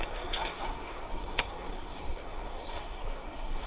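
Outdoor background noise, steady, with a few faint clicks and one sharp click or knock right at the end.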